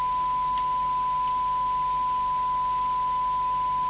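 A steady, unwavering 1 kHz test tone from a Major 3000 FM CB radio's receiver audio. The set is demodulating a signal generator's carrier at 100 microvolts while its S-meter is being calibrated during alignment.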